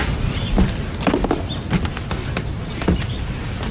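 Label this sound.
footsteps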